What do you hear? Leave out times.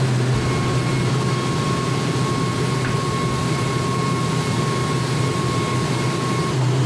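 Steady machine hum with a thin high whine running over it, like a motor or fans running.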